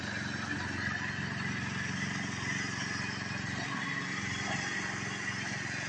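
Predator 212 single-cylinder four-stroke engine running steadily on a home-built long-tail mud motor, driving a canoe through the water.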